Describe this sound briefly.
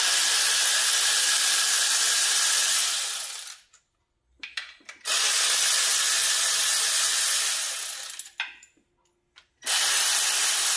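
Cordless electric ratchet spinning engine bolts loose.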